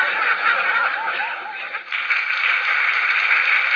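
A loud, steady noisy hiss starts abruptly and holds, with faint wavering tones a little over a second in and more high hiss joining about halfway through.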